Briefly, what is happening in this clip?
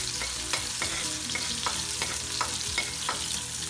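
Onions sizzling in hot oil in a pot.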